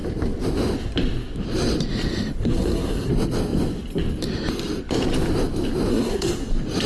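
Footsteps climbing an indoor stairway, with scuffing and rubbing on the microphone, then a door being pushed open with a sharp click near the end.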